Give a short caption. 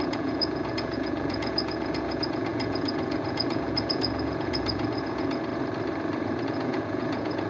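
Vertical drilling machine running steadily, its motor and gear drive humming with several fixed tones, while the drill bit is fed down to cut a hole in the workpiece.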